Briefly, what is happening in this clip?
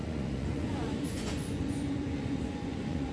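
Inside an NS SGMM Sprinter electric train running at speed: a steady rumble of wheels on track with a faint steady hum.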